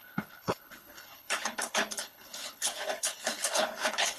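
A run of small metal clicks and scrapes begins about one and a half seconds in, as Robo Grip pliers are fitted onto and worked against the bicycle's headset nut.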